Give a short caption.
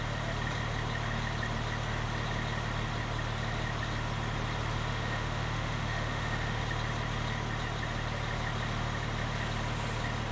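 Diesel engines of a line of fire trucks idling, a steady low drone with no change in pitch.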